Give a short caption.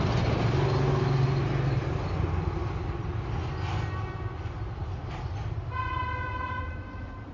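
A vehicle passing.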